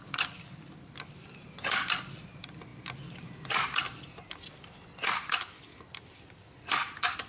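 Crosman Legacy 1000 multi-pump pneumatic air rifle being pumped: the forearm pump lever is swung open and shut about five times, one stroke every second and a half or so. Each stroke gives a sharp double click.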